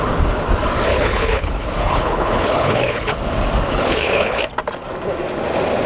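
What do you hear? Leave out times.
Longboard urethane wheels rolling fast on asphalt and breaking into slides, a rough scraping hiss that surges several times.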